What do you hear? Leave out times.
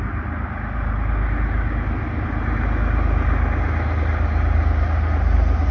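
A Norfolk Southern diesel freight train approaching: a low engine rumble that grows steadily louder.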